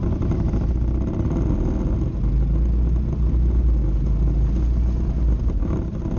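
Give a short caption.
ATV engine running steadily at low speed as the quad crawls over rock, heard from on board as a low rumble.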